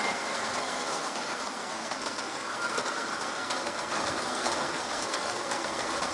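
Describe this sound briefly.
Steady rain falling and pattering on pavement, roofs and trees, heard as an even hiss.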